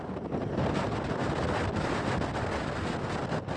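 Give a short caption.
Wind buffeting the microphone held out of a moving passenger train, over the steady running noise of the coaches on the track.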